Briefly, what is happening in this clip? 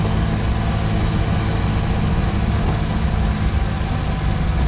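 Steady low engine hum of a moving vehicle.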